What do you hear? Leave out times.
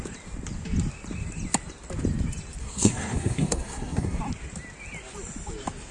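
Amateur football play on artificial turf: players' running footsteps patter and thud.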